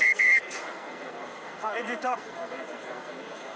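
A referee's whistle blown in two short blasts in quick succession near the start, over faint crowd noise, with faint distant voices about two seconds in.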